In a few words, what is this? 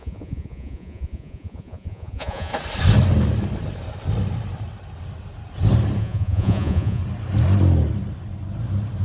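car engine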